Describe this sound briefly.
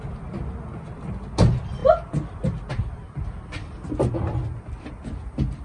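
Wooden pallet-board garden box frame knocking and bumping as it is carried and handled.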